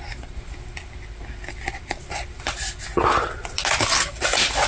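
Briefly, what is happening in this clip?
Hands handling a thick cardboard board book, fingers scraping and tapping on the card pages and pulling up a lift-the-flap. Faint.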